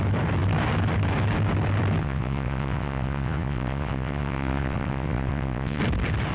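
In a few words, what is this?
aircraft engine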